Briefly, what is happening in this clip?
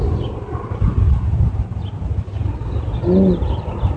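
Low rumble of wind and handling on a handheld microphone during an outdoor dog walk.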